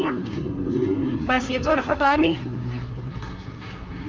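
A woman speaking in short bursts over a steady low mechanical drone, like a motor running, that grows a little louder in the middle and then fades.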